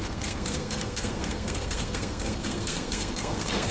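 Wire balloon whisk beating a red wine sauce in a metal saucepan, its wires clicking and scraping against the pan in quick, irregular ticks.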